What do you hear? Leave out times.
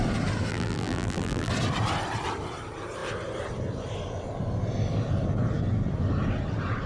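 A radio-controlled F-100 Super Sabre model jet's turbine engine, driven by a JB-130, passing overhead.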